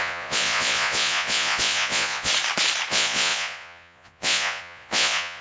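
.22 semi-automatic rifles firing rapidly: about a dozen sharp shots in quick succession, roughly three a second, then three more spaced-out shots in the last two seconds.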